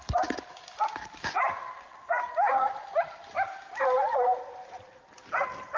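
Hunting hound giving tongue on a scent trail: a run of short, pitched barks, several a second, coming in bunches with a short lull before they pick up again. A couple of sharp knocks come right at the start.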